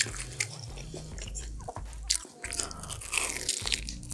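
Close-up crunching bites into crispy breaded cheese pork cutlet (cheese donkatsu), followed by chewing, with a quick run of separate crackles from the fried crust.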